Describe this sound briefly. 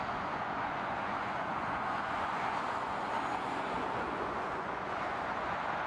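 Steady motorway traffic noise: tyres of cars and heavy lorries on the road surface, an even rushing sound without any single engine standing out.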